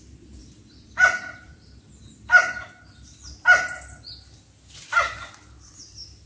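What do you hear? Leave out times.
Chickens calling.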